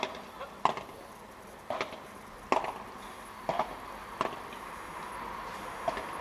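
Padel rally: the ball is struck back and forth by the players' solid rackets and bounces off the court and glass walls. About seven sharp hits come at uneven gaps, roughly one a second, with a longer pause near the end.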